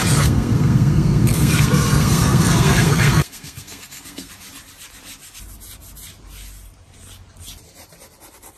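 Shoe finishing machine's sanding wheel roughing a Vibram sole sheet: a steady motor hum with a gritty grinding, which cuts off abruptly about three seconds in. Then quiet, scratchy strokes of a bristle brush spreading glue on the soles.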